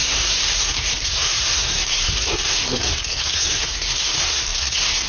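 Heavy rain pelting a car's roof and windscreen, heard from inside the car: a dense, steady patter of countless small hits.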